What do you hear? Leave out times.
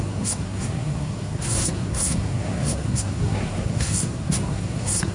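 Marker pen writing on a whiteboard: faint, quick, irregular strokes as the letters are drawn, over a low steady hum.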